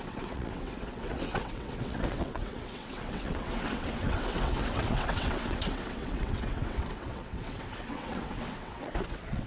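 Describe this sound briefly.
Mountain bike riding down a rough trail: a continuous rumble of wind on the microphone and tyres on the ground, broken by frequent knocks and rattles of the bike over bumps.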